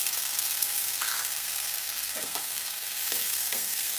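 Chopped tomatoes and green chillies sizzling steadily in hot mustard oil with onions in a kadai, with a wooden spatula stirring through them in a few strokes in the second half.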